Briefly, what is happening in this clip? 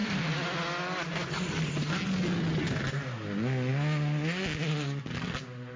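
Rally car engine revving hard, its pitch rising and falling over and over through gear changes as it slides on a loose gravel and dirt stage.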